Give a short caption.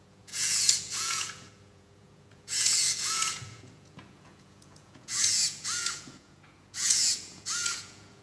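Small servo motors in a 3D-printed bionic hand whirring in short bursts as they drive the fingers open and closed.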